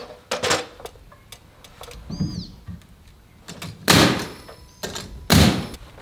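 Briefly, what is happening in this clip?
Pneumatic nail gun driving nails into wood framing at a window rough opening: four loud, sharp shots.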